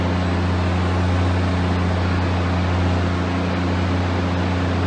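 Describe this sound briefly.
Amtrak passenger coaches rolling slowly past along the platform, a steady low hum over an even rumble of wheels on rail.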